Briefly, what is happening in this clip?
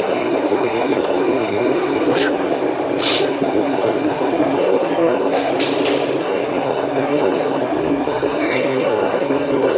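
A 20 kg-per-batch onion-frying machine running steadily while frying onions.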